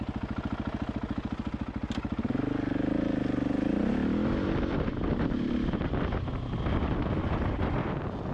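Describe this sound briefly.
Husqvarna 701 rally motorcycle's single-cylinder four-stroke engine idling steadily.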